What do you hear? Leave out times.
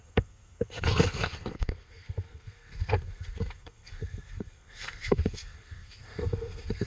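Irregular footsteps of riding boots scuffing and crunching over rock and dry leaves on a steep climb, with the dirt bike's engine silent.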